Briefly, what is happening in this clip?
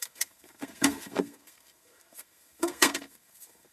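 Objects handled inside a car.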